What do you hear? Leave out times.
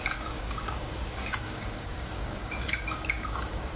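Felt-tip marker squeaking on a whiteboard in short irregular runs of high squeaks as it draws, over a steady low hum.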